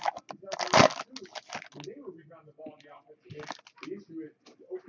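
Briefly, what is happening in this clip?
Plastic shrink wrap and a foil card pack being torn and crinkled as a sealed Topps Supreme football card box is opened, in several separate bursts of ripping and rustling with quieter handling between.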